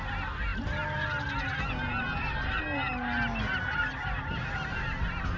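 A large flock of gulls calling all at once: a steady, dense racket of overlapping squawks and cries with no break.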